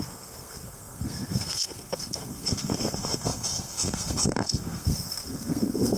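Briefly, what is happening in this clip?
Footsteps crunching through dry marsh grass, with irregular knocks from the handheld camera.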